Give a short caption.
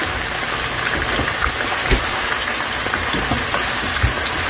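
Coated chicken pieces deep-frying in hot oil in a pan: a steady bubbling sizzle with scattered crackles and pops.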